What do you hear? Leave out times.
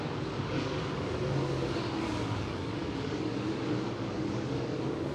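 A field of dirt late model race cars running around a dirt oval, their V8 engines rising and falling in pitch as they go through the turns.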